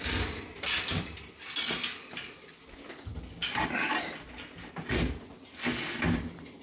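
Irregular knocks, rattles and scrapes of a hand rummaging inside a wire pet cage, bumping the bars and door frame while clearing out bedding and debris. There are about half a dozen separate bumps, the loudest a little over halfway through.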